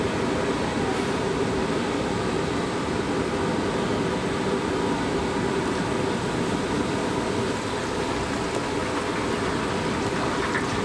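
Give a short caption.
Hot oil in a large wok sizzling and bubbling steadily as battered chicken deep-fries.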